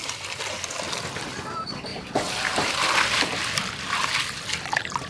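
Water poured from a plastic jug into a stainless steel bowl of glass noodles, splashing and sloshing as a hand works the noodles, louder from about one and a half seconds in.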